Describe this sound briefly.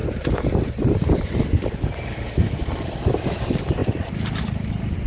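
Wind rumbling on the microphone, with scattered light clicks and splashes from hands and a stick working through dry twigs and shallow muddy water.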